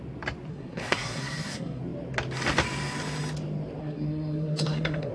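A cordless electric screwdriver whirring in three short runs, about a second in, about two and a half seconds in and near the end, backing screws out of a laptop's bottom case. A few sharp clicks of the tool against the case come between the runs.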